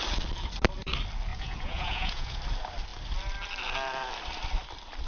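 A flock of Scottish Blackface sheep bleating as it is driven around a pen: two clear bleats, about one and a half and three and a half seconds in. Under them is a steady low rumble, with one sharp click about half a second in.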